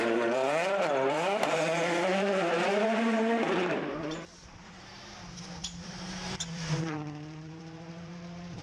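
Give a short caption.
Rally car engines at full throttle, the revs swinging sharply up and down through gear changes and corners.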